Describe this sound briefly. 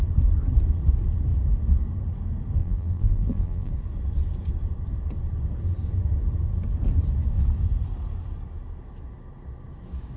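Road noise heard from inside a moving car.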